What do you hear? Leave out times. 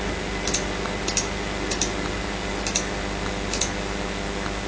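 About eight sharp, irregularly spaced clicks of a computer mouse, several in quick pairs, over near-silent room tone.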